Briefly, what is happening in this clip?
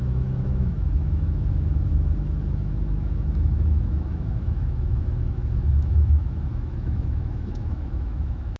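Infiniti G37's 3.7-litre V6 engine and road noise heard from inside the cabin while driving.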